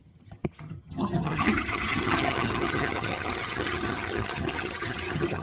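TECE concealed cistern flushing a toilet with its newly fitted flush valve. A single click comes about three quarters of half a second in, then water rushes into the bowl from just over half a second in and keeps up steadily.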